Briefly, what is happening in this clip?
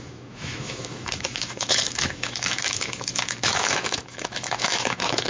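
Baseball card pack wrapper being torn open and crinkled by hand.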